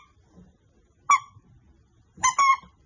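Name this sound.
squeaky toy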